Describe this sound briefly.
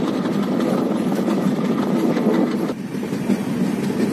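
Passenger train running along the line, heard from an open coach door: a steady rumble of wheels on rails and rushing air.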